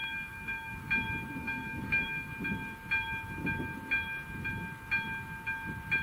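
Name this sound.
crossing bell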